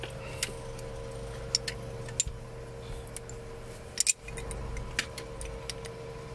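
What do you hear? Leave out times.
Scattered light clicks and taps as a CO2 cartridge is handled and fitted into an airsoft pistol's CO2 magazine.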